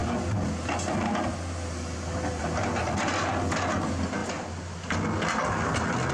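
Komatsu PC210-10 hydraulic excavator's diesel engine running steadily under working load, with repeated knocks and scraping as the steel bucket pushes a large boulder over the dirt. The sound dips slightly, then comes back up sharply about five seconds in.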